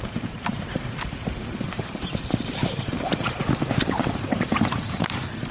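Hoofbeats of young horses, a yearling filly and a foal, cantering loose on a sand arena: irregular, overlapping thuds and knocks. The sound cuts off suddenly near the end.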